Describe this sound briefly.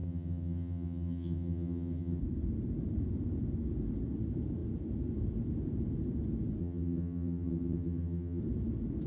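Cabin sound of a Boeing 737 on its landing roll: a loud, steady low rumble of engines and runway.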